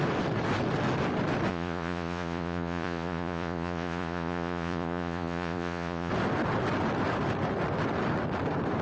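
Loud, steady wind buffeting a phone's microphone on a moving motorcycle, a dense rushing rumble that covers any engine or road sound.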